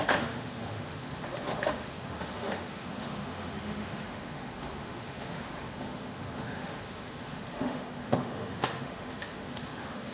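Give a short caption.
Plastic push-button switch units and a screwdriver being handled on a wooden bench while wiring: scattered clicks and knocks.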